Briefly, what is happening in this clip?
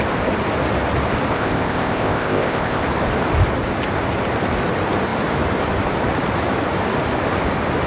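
Mountain creek rushing over rocks close by, a steady roar of whitewater.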